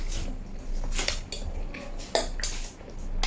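Close-miked eating sounds: slurping and chewing a mouthful of stir-fried noodles with dried buffalo meat (sukuti chowmein), with forks clinking against a ceramic plate. It comes as an irregular string of short, sharp clicks and smacks.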